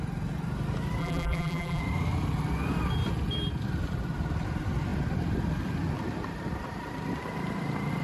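Motorcycle running at riding speed, heard from the rider's seat as a steady low rumble mixed with wind on the microphone. A thin high whine wavers in and out, and two short high beeps sound a little after two and a half seconds in.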